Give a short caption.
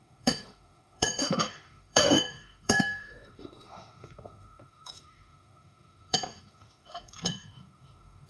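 Metal fork clinking and scraping against a ceramic bowl, with chewing. The sharp clinks come in clusters, each with a short ring.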